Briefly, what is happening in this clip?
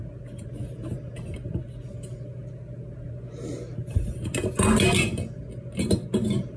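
Stainless steel canning funnel knocking and clinking against a glass mason jar as chunks of kielbasa are pushed through it into the jar.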